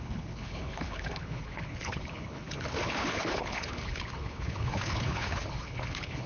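A hooked shad splashing and thrashing in shallow water among rocks as it is landed, the splashing starting about three seconds in, over a steady low rumble of wind on the microphone. A single sharp click near the end.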